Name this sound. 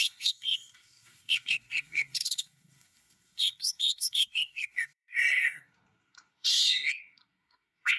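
songbird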